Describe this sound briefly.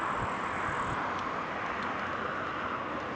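Steady road and traffic noise heard from a moving electric bike: a rush of tyres and passing cars.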